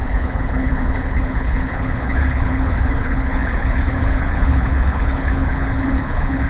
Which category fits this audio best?
Soundscapes > Nature